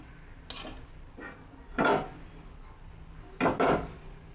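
Wire spider strainer knocking against a wok and a bowl while scooping boiled vegetables out of the cooking water: about five separate metal clinks, the loudest about one and a half and three and a half seconds in.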